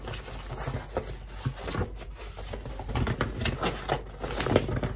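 Paper rustling and crinkling in irregular crackles as a folded sheet of paper is unfolded and handled.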